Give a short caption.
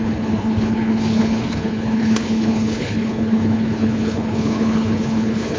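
Steady machine hum of supermarket refrigerated display cases and air handling, with one strong steady tone.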